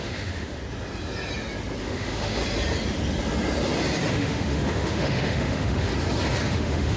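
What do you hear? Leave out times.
Double-stack intermodal freight train passing close by: the steady rumble of steel wheels on rail with a rhythmic clickety-clack over the rail joints.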